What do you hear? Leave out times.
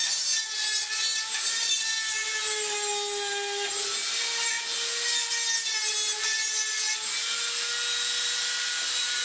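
Corded Dremel-type rotary tool running at high speed and cutting into the plastic hub of a dryer blower wheel stuck on the motor shaft. It gives a steady whine with a gritty grinding edge.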